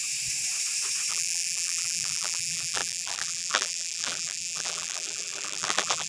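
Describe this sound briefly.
Steady high-pitched drone of insects, with irregular scrapes, crackles and rustles of soil and plastic polybags as gloved hands scoop potting mix into them.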